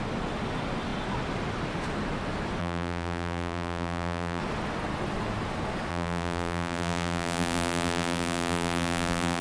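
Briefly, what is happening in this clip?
City street traffic: a steady wash of road noise with vehicle engines running and passing.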